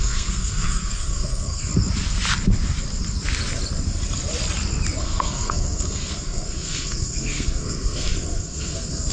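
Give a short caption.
Steady insect chorus, a high, finely pulsing trill. A few dull thumps stand out over it.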